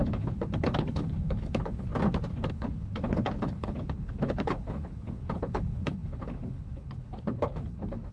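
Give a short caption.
Raindrops pattering on a car's roof and windshield, heard from inside the car as an irregular stream of small taps.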